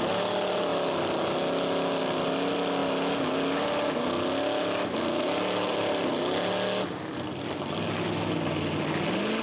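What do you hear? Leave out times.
Modified mud-bog truck engine revving hard at wide-open throttle while running through a mud pit. Its pitch rises and falls again and again, loud throughout.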